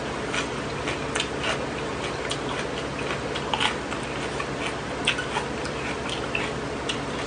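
A person chewing a spicy instant-noodle and squid salad eaten with romaine lettuce, with irregular small crunches and wet mouth clicks, over a steady low hum.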